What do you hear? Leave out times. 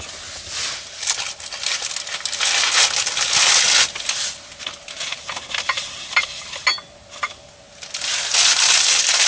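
Crinkling and rustling with scattered clicks and light knocks of things being handled, over a faint steady hum.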